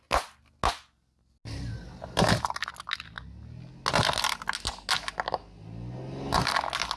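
Balloons bursting under a car tyre, three sharp pops within about a second, then hard plastic cups cracking and splintering in several loud clusters as the tyre rolls over them, with the car's engine running low underneath.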